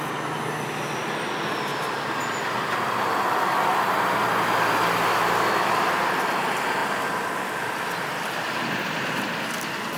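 Road traffic: a passing vehicle's noise swells to a peak about halfway and then fades.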